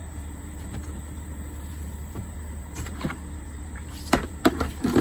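Plastic lid of a five-gallon bucket being pried off and handled: faint scrapes about three seconds in, then three or four sharp plastic clacks in the last second and a half, over a steady low hum.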